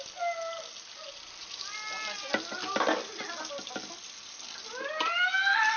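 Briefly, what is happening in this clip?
Kitchen faucet running steadily into the sink while a wet cat being bathed meows in protest.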